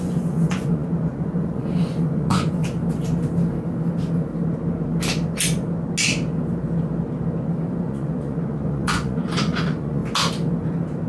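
Camera support gear being handled and fitted together, with a video head being mounted on a small tripod base: scattered sharp clicks and knocks of metal and plastic parts, the loudest a little past the middle and near the end, over a steady low hum.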